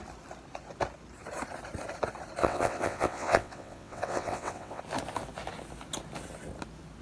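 A metal spoon scooping cornstarch out of its cardboard box while a mouthful of cornstarch is chewed, giving a run of crunching, scraping clicks that is busiest in the middle, with the sharpest clicks about two and a half and three and a half seconds in.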